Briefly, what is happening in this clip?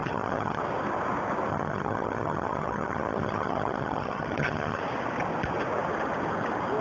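Shallow stream running steadily over rocks, with three sharp knocks while chicken pieces are washed in a plate in the water.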